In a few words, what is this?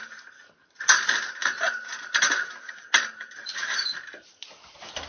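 rattle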